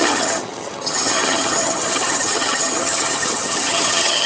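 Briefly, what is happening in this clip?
Wood lathe running while a gouge cuts a spinning wooden handle: a steady rasping cut over the hum of the lathe motor.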